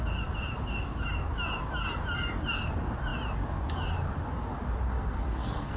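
A bird calling faintly in a rapid series of about ten short notes over roughly four seconds, each note dropping slightly in pitch.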